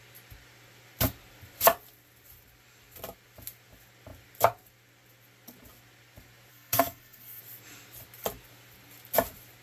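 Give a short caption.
Chef's knife cutting through whole yellow onions and knocking down onto an end-grain wooden cutting board.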